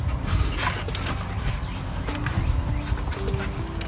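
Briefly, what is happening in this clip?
Metal clicks and clinks of a ratchet with an extension and oil filter socket being worked on the oil filter of a Toyota Camry 3.0 V6, loosening the filter. The clinks are scattered.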